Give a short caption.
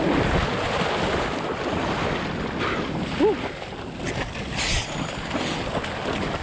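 Ocean surf rushing and foaming around a man wading chest-deep into the waves, with water splashing close to the microphone and wind on it. One brief sharp sound.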